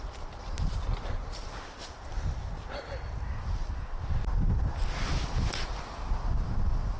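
Wind buffeting the microphone, with faint rustling and scattered light ticks, and one sharp click about five and a half seconds in.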